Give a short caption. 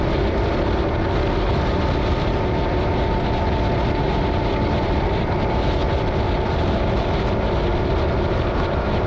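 Yamaha Ténéré 700's 689 cc parallel-twin engine running at a steady cruising speed, with wind and road rush over the camera microphone. Pitch and loudness stay even, with no gear changes or revving.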